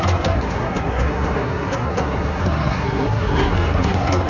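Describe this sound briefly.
City street traffic: the steady rumble of cars and vans driving past, with some wind on the microphone and a few light clicks.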